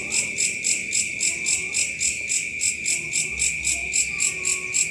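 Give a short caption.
Night chorus of crickets.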